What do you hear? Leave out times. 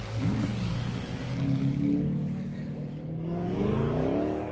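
Car engines revving again and again, each rev climbing sharply in pitch and dropping back, with engines running at a low steady note between the revs.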